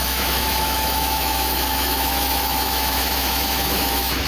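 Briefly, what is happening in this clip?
Carpet-cleaning hot-water extraction tool under vacuum suction, fed by its hose and worked across the carpet, making a steady rushing machine noise.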